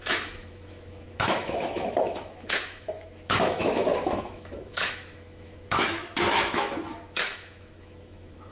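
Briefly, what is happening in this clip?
Irregular clattering knocks and clinks of hard objects, a dozen or so sharp hits spaced unevenly, some ringing briefly, over a faint steady hum.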